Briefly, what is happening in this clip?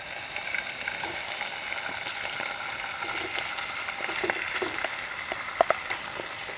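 Raw prawns hitting hot oil in a non-stick saucepan and sizzling steadily.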